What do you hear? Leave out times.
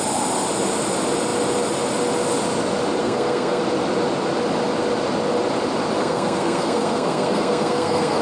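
Class 390 Pendolino electric train pulling away from a platform: a whine from its electric traction motors climbs in pitch as it gathers speed, and wheel and rail noise grows steadily louder.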